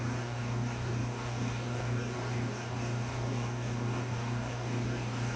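Steady low mechanical hum with a slow, regular throb; no bird calls are heard.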